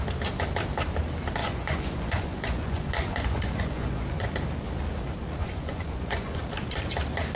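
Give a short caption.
Irregular small clicks, taps and scrapes of a small hand tool picking at a chainsaw's oiler slots and oil ports, clearing out packed dirt.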